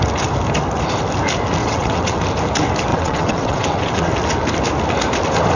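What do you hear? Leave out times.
Runners' footsteps on a muddy woodland trail.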